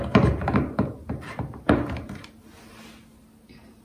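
Plastic Funko Pop display bases knocking and clicking together as the Hulk figure's base is fitted onto the connecting centerpiece: a cluster of several sharp knocks over the first two and a half seconds.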